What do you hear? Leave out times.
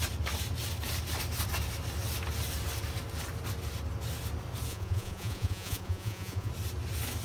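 Cloth rag rubbing linseed oil into a carved black walnut wand: an irregular run of brushing, scratching strokes over a steady low hum.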